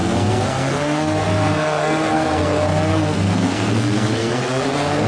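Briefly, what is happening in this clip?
Several derby cars' engines revving up and down as they race on a dirt track, their pitches rising, falling and overlapping as the cars pass and slide through the turns.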